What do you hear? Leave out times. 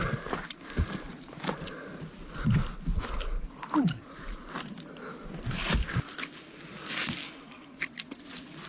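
Close, irregular rustling and crackling of burnt forest-floor litter as morel mushrooms are cut with a small knife and picked by hand.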